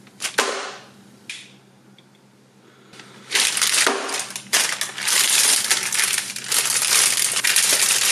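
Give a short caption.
A plastic poly mailer bag being torn open and crumpled by hand.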